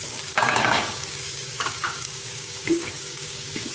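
Mushroom masala sizzling in a steel kadai while a spatula stirs it, scraping across the metal pan a few times, loudest about half a second in.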